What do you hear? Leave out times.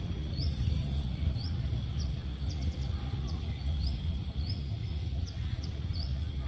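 Short, high bird chirps, some rising quickly in pitch, repeated irregularly a dozen or so times over a steady low rumble.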